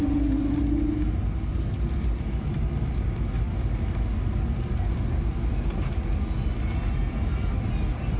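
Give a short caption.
Cabin noise of an Airbus A220-300 landing, heard from a window seat: a steady, loud rumble of airflow and its Pratt & Whitney geared turbofan engines through final approach and the roll along the runway after touchdown.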